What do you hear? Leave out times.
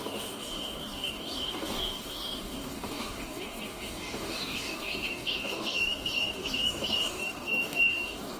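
High-pitched rapid rattling trills in four loud bouts.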